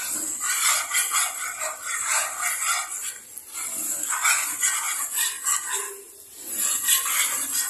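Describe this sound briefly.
Metal wire whisk scraping and stirring thick curry roux paste around a pan, in repeated uneven rasping strokes.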